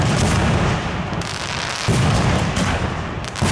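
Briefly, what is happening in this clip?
Aerial firework shells bursting overhead.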